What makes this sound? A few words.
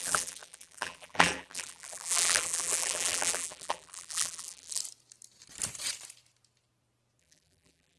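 plastic mailer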